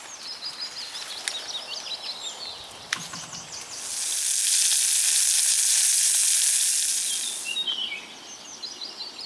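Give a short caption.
Songbirds singing steadily.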